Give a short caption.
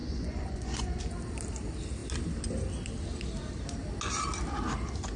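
Oil sizzling in a miniature iron wok, with scattered small pops and clicks.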